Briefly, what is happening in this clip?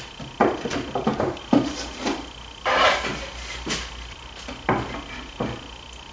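Pine drawer-box panels being handled and fitted together during a glue-up: a string of light wooden knocks and taps.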